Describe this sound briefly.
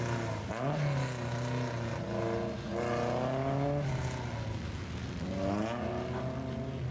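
Open-cockpit racing car's engine revving hard on a slalom run.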